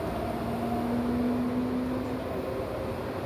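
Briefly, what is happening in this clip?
MTR Tung Chung line A-train heard from inside the car while under way: steady running and wheel rumble with an electric whine.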